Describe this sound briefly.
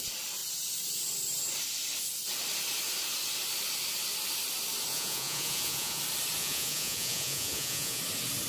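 A loud, steady hiss that holds through the whole stretch with no clear pitch.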